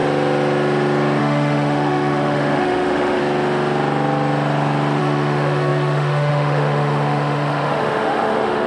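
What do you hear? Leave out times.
A livestock barn's misting cooling system running.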